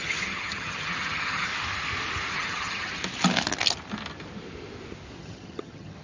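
Water from a garden hose splashing onto a geotextile fabric liner, a steady hiss that stops about three seconds in. A few brief knocks and rustles follow.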